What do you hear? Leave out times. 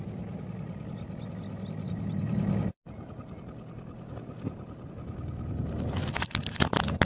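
A car tyre rolling over and crushing small plastic toys.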